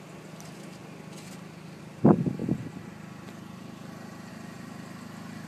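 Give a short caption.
Volkswagen New Beetle Cabriolet engine idling steadily.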